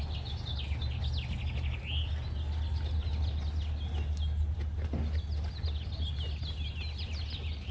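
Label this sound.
horse hooves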